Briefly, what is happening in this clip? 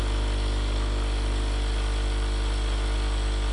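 Loud, steady electric hum.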